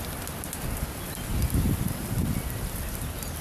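Wood fire burning: a low rumble of flames that swells about one and a half seconds in, with scattered sharp crackles and pops from the burning logs.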